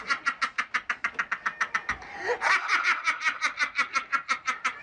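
A person laughing hard in a fast string of short, high-pitched bursts, with a brief catch of breath about two and a half seconds in before the laughter starts again.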